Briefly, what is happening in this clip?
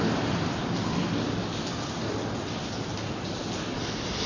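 Steady rain falling, heard from inside a derelict building with a broken roof.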